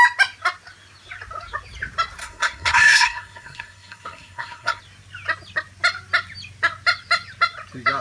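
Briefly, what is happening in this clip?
Backyard chickens clucking and calling as they feed, in many short repeated calls.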